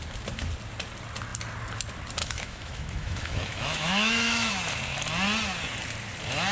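A low steady engine hum with scattered cracks and crackles, as a felled tree is winched down through brush. About three seconds in, a chainsaw starts revving up and down, rising and falling three times.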